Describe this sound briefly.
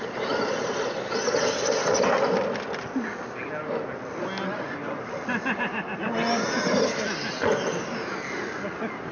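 Radio-controlled monster trucks racing on a dirt track, their motors and drivetrains running with a whine that rises and falls in pitch.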